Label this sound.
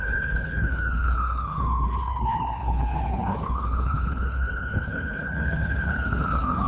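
siren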